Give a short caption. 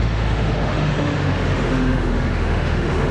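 Small motorcycle engines and street traffic running close by: a steady engine hum whose pitch shifts as vehicles pass.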